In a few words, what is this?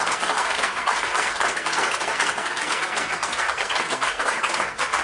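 audience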